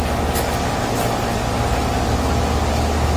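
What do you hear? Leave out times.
Steady low mechanical hum, such as a motor or engine running, holding at one pitch throughout.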